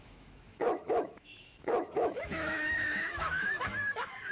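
Dog-like barking: two sharp barks about a second in and two more about two seconds in, then a long, high-pitched, wavering cry.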